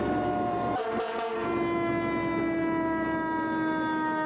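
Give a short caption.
Fire truck air horns sounding in long held blasts, several tones together that slowly drop in pitch.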